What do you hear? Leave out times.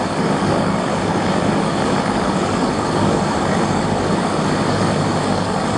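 Helicopter engine and rotor running steadily: an even rush of noise with thin steady high whines over it, holding the same pitch and level throughout.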